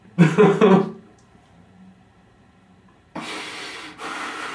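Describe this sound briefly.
A man's stifled laughter behind his hand.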